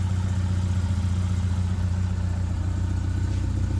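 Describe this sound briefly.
Ford Escort RS1600's 1.6-litre Cosworth BDA 16-valve twin-cam four-cylinder idling steadily. It breathes through twin side-draught carburettors with open trumpets.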